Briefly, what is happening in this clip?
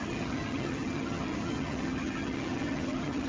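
Steady, loud running noise of restaurant kitchen equipment.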